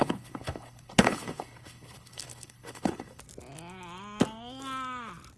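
Small plastic action figure striking a tissue-paper piñata: several quick knocks with crinkling of the paper fringe in the first couple of seconds and one more a second later. A drawn-out voice follows for about two seconds near the end.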